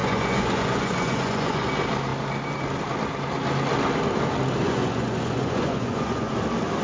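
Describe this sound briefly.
Road traffic: motor vehicle engines running close by, a steady engine hum that rises and falls a little.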